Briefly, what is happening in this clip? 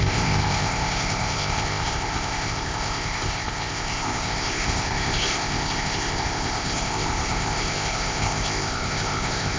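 Mahindra Novo 755 DI tractor's diesel engine running steadily while it drives a Shaktiman Champion rotavator tilling soil.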